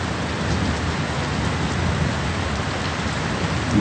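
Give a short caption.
Heavy rain pouring and splashing on wet pavement in a steady hiss.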